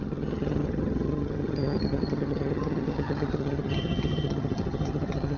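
Bajaj Pulsar RS200's single-cylinder engine running as the bike is ridden slowly, its exhaust beat pulsing steadily. A horn beeps briefly about three and a half seconds in.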